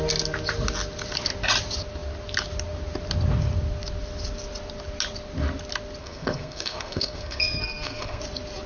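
Sparse small clicks and ticks of metal tweezers and fingers handling a smartphone's internal parts and connectors, over a faint steady tone.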